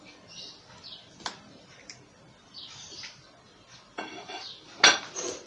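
Chicken pieces being put into an empty stainless steel pot from a plate, with scattered clinks and knocks of plate and pot. The knocks bunch up in the second half, the loudest about five seconds in.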